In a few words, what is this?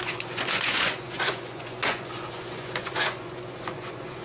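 printer paper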